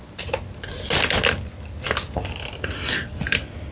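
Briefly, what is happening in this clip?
Handling noise from a phone being moved about: scattered clicks and knocks.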